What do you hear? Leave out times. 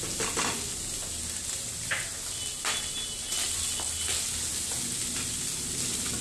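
Boiled meat, green beans and carrots sizzling in oil in a non-stick frying pan, with a steady hiss. A spatula stirs the mix, clicking and scraping against the pan now and then.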